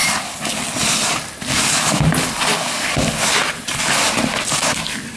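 Hand working risen, sticky yeast dough in a plastic bowl: wet squelching strokes as the proofed, airy dough is pulled up and folded, with two sharper knocks about two and three seconds in.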